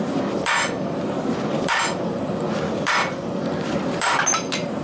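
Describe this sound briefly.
Sledgehammer blows ringing on a steel square drift being driven through red-hot heavy-wall tubing to punch a square hole.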